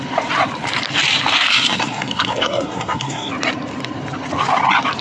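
Dogs at rough play, with short scuffling noises and a brief rising whine about halfway through.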